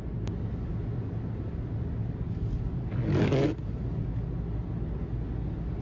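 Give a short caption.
Steady road noise and engine hum of a car driving on a wet highway, heard from inside the car.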